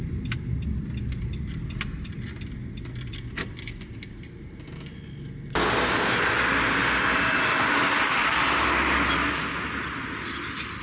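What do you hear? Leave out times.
A vehicle goes by.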